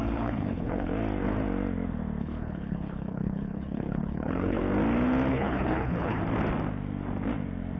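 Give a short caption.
Dirt bike engine heard from on board, revving up and dropping back again and again as the rider opens and closes the throttle through the ride.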